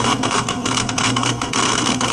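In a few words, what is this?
arc welder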